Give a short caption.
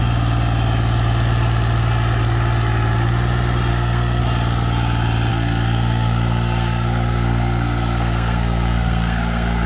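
Old compact farm tractor's small diesel engine running as it crawls over rough dirt.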